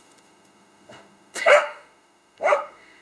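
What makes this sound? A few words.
dog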